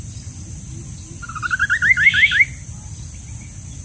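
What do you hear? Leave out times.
Rufous-capped babbler singing.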